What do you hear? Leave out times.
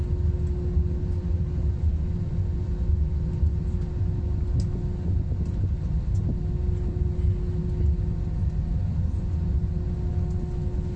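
Airliner cabin noise while taxiing after landing.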